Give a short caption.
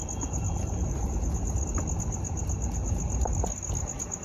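Crickets chirping at night in a steady, high, fast-pulsing trill.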